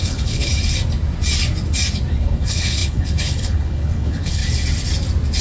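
ALE 8/8" full hollow straight razor scraping through lathered stubble on the neck in a series of short strokes, each a faint scratchy rasp.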